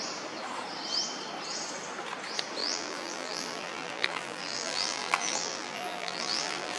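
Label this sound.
chirping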